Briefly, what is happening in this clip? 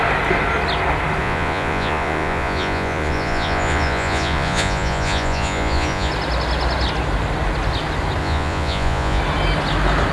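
Small birds chirping and trilling over a low, steady outdoor rumble of road traffic.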